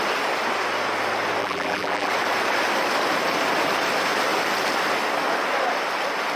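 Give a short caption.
Steady wash of sea surf against the shore rocks, an even rushing that swells a little now and then.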